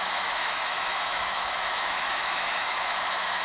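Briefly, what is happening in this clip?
A litter of puppies howling together, many overlapping rising and falling howls.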